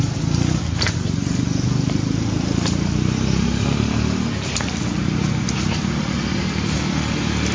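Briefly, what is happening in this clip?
Engine of a motor vehicle running nearby.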